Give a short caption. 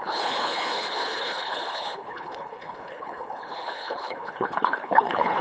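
Scuba regulator breathing recorded underwater.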